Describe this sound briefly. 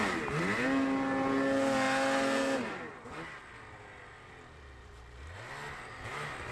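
Snowmobile engine revving hard: the pitch climbs and holds high, dips briefly and climbs again.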